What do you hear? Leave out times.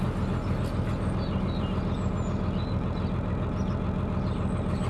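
Narrowboat's diesel engine running steadily under way.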